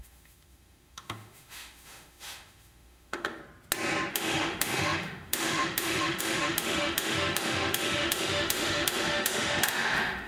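Hammer blows on a bearing driver, driving a new axle bearing into the Ford 8.8 rear axle housing's bearing bore. After a few light knocks comes a steady run of sharp strikes, about three a second, with metallic ringing, which fades out near the end.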